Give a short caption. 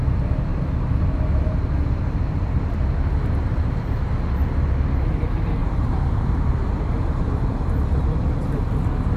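Steady road and traffic noise heard from a moving open-top tour bus.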